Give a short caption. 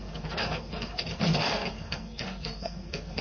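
Hitachi EX120 diesel excavator clearing brush: a faint steady engine hum under a string of sharp clicks and cracks from vegetation and wood breaking against the bucket.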